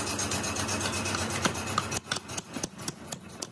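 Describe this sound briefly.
Metal hand-tool work on a cast-iron pump housing: a steady, dense rasping with very fast ticking.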